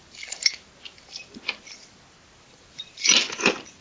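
Mostly near silence, with faint ticks and two short, sharper clicks a little after three seconds in: drawing pens or colours being handled as one colour is swapped for another.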